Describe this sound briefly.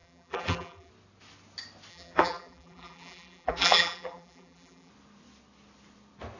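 Kitchen utensils, bowls and pans being handled and set down on a counter and stove.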